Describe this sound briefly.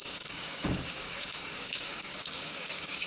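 Running water splashing in a stream.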